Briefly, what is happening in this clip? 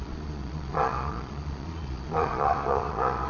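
Short animal calls in the background.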